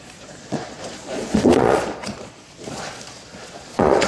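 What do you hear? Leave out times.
A cardboard box being opened by hand: a few separate short scrapes and rustles as the taped top flaps are cut and pulled open.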